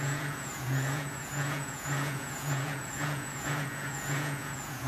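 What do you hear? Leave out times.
Race semi truck's Detroit Diesel engine held at high revs during a burnout, rear tires spinning.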